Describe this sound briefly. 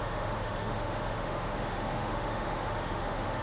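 Light single-engine aircraft's engine and propeller droning steadily, heard inside the cockpit in cruise. It gets a little louder.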